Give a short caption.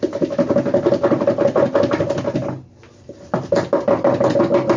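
Wooden spoon beating butter and icing sugar into frosting in a stainless steel mixing bowl: a fast rattle of strokes against the ringing metal bowl.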